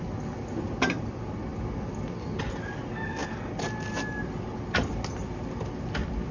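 Steel poker stirring the ash and coal bed in the firebox of a Central Boiler Classic outdoor wood boiler. Scattered scrapes and sharp metal knocks come about every second over a steady low background noise.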